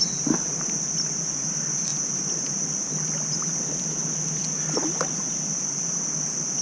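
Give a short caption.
A steady, high-pitched insect chorus, with a few faint, short downward-sliding chirps in the later part.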